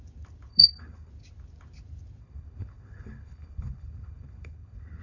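A single brief high-pitched squeak about half a second in, over faint low room noise.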